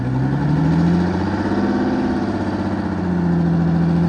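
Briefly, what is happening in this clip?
Wabco Haulpak dump truck's supercharged 12V71 V12 two-stroke Detroit Diesel running under changing throttle.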